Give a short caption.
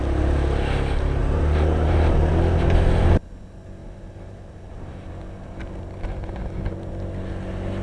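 Honda PCX125 scooter's single-cylinder engine heard from inside a full-face helmet, mixed with wind rush.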